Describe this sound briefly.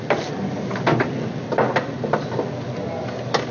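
A few light knocks and clicks.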